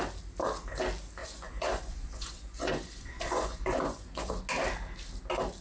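Metal spatula stirring and scraping a thick mass of grated fresh turmeric in a pan, in short strokes about two a second.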